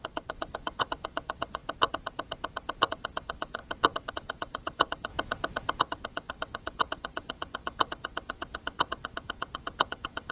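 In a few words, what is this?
watch movement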